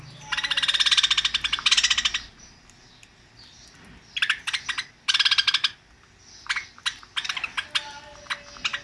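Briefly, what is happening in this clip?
Budgerigars chattering in four loud, harsh bursts, with many small scattered clicks between as they peck seed from a hand.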